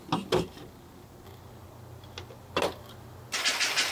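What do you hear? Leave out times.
Plastic toy train track pieces clicking and knocking as they are set onto plastic block pillars.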